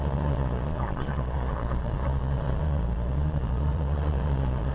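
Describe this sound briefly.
Semi truck's diesel engine running steadily under way, heard from inside the cab as a constant low drone with road noise.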